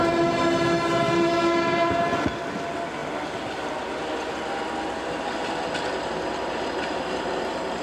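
A train horn sounds one steady note and cuts off suddenly about two seconds in. The passenger coaches' wheels then keep up a steady rolling noise on the rails as the train moves away.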